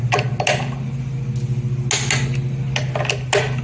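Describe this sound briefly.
Torque wrench and socket working the flywheel stretch bolts to 44 N·m.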